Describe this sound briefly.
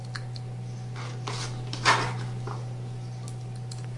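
Scattered soft clicks and small splashes of diced raw mango pieces dropped by hand into tamarind water in a clay pot.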